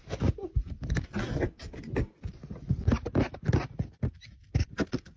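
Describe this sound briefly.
A dog mouthing and snapping at a rubber balloon pressed against its face: a rapid, irregular run of rubbing and scraping on the rubber, mixed with the dog's snarls.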